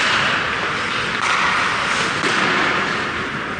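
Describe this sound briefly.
Ice hockey skates scraping and hissing on the ice, with a handful of sharp clacks of sticks and puck ringing on in the hall.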